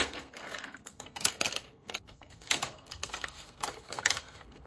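Paper wrapping and a cardboard box being handled as a new laptop is unwrapped and lifted out: crisp rustling and light scraping that comes in about five short spells.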